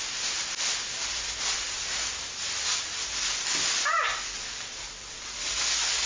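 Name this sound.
plastic bag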